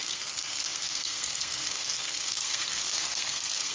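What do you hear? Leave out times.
Flour-coated chicken pieces deep-frying in hot oil in a wok.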